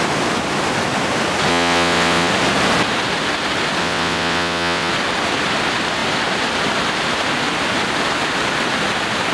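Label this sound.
river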